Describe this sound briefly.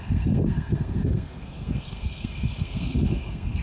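Wind buffeting the microphone in several low rumbling gusts.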